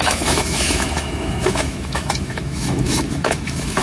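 Hands handling a cardboard product box: scattered short taps and clicks over a low steady rumble, the sharpest click about three and a half seconds in.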